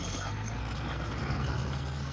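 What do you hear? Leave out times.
Komatsu D65P crawler bulldozer's diesel engine running steadily as the dozer travels forward.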